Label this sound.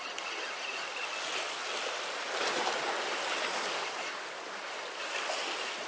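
sea waves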